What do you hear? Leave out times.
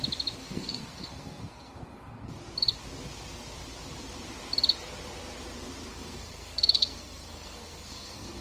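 Oriental greenfinch calls.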